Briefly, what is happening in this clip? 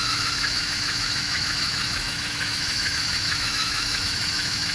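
LEGO Technic car's electric motors and gearing whining steadily as its rubber tyres drive over a corrugated cardboard ramp.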